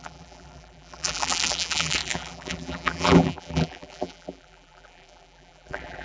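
Something crinkly, such as plastic or paper, being handled: about a second and a half of crinkling and rustling, then a sharp knock and a smaller one.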